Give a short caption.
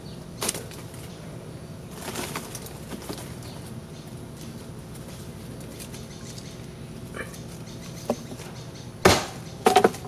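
Knife chopping into green bamboo.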